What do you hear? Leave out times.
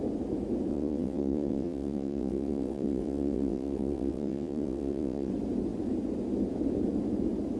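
Steady, muffled rushing noise of water heard from underwater.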